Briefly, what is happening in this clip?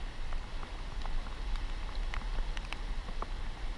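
Fast-flowing river water rushing past rocks, with wind rumbling on the microphone and scattered light ticks through it.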